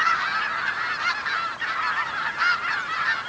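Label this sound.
goose flock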